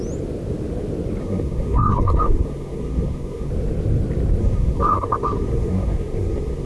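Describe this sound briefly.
Zebra dove cooing.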